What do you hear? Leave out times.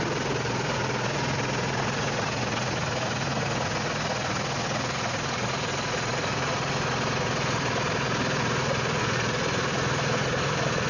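Engine of the Gravely walk-behind tractor that powers a homemade motor grader, running loud and steady at constant speed.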